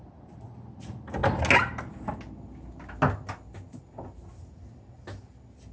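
Wooden door being handled and opened: a click as the handle is worked, a scuffing swing about one and a half seconds in, then a sharp knock just after three seconds and a few lighter clicks.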